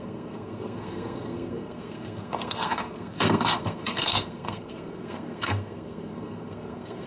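Metal rulers and a steel square being handled on a cutting mat: a short scrape about two seconds in, then two sharp clacks a second apart as metal is set down, a smaller knock a little later and a faint click near the end.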